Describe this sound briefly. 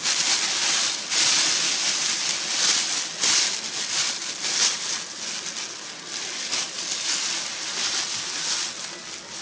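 Water splashing and sloshing as hands rub the charred skin off roasted poblano chiles in a plastic tub of water.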